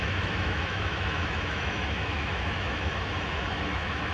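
Steady aircraft engine noise, a constant rumble and hiss, with a faint thin high whine running above it.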